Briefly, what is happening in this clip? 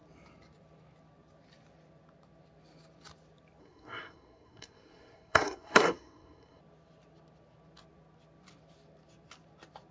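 Hands opening a small cardboard box with a knife: scattered light clicks, taps and rubbing.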